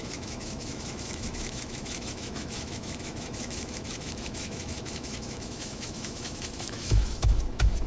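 A gloved hand rubs dry seasoning into a raw skirt steak on a wooden cutting board, with seasoning grains shaken from a plastic shaker, making a soft steady scratchy rubbing. A little over six and a half seconds in, a run of loud, dull thumps follows as the hand pats and presses the meat down against the board.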